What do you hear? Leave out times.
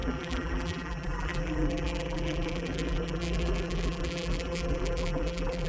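Harley-Davidson Fat Boy's V-twin engine running at a steady cruising pace, with heavy wind and road noise on the handlebar-mounted camera.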